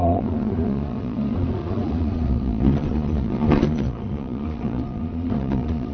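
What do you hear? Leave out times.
John Deere 350D excavator's diesel engine running steadily under load, heard from inside the cab.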